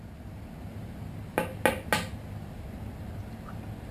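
A hammer striking a two-inch piece of PVC pipe three times in quick succession, a little past one and a half seconds in, driving a new fork oil seal into the lower leg of a Showa motorcycle fork.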